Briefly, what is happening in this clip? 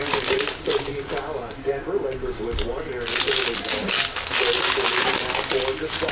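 Foil wrappers of trading-card packs crinkling in short, irregular bursts as they are handled and opened by hand.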